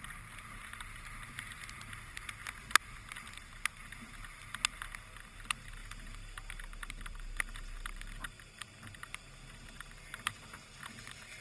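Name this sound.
car engine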